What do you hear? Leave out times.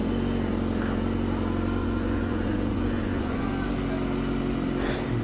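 BMW S1000R's inline-four engine idling steadily as it warms up after a cold start.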